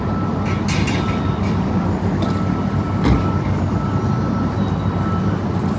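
Steady low engine hum with one sharp knock about three seconds in.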